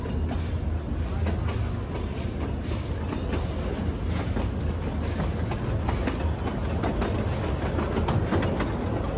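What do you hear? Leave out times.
Carriage of a narrow-gauge steam train running along the track: a steady heavy rumble with the clatter of wheels over the rails.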